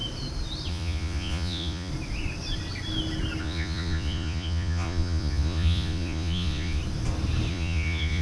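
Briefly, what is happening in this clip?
Dawn chorus of many small birds chirping in quick, short calls over a steady low background rumble.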